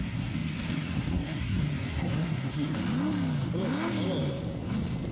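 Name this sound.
car engine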